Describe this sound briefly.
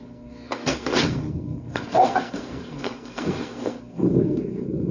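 Cats scuffling in and around a nylon pop-up play tunnel.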